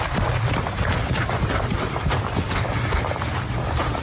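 Footsteps running on grass: a quick, irregular run of soft thuds, about three a second, over a low steady rumble.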